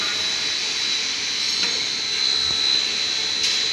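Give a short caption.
A 1300 mm hot foil slitter-rewinder running at speed, with foil strips feeding over its rollers. It makes a steady, continuous machine noise with a constant high-pitched whine over it.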